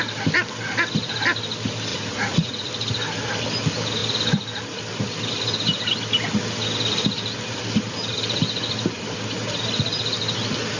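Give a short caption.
Wild animal calls.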